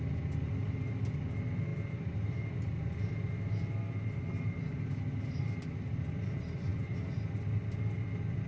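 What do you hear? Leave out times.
Claas Axion 850 tractor's six-cylinder diesel running steadily under ploughing load, a deep even drone with a thin high whine held over it.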